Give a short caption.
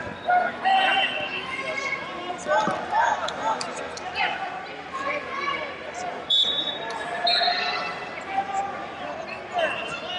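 Wrestling arena sound: voices and shouts echo around a large hall, with scattered thuds and slaps from the mats.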